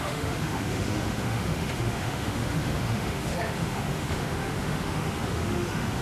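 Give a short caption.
Steady low outdoor rumble with faint, indistinct voices of people and a few short faint chirps.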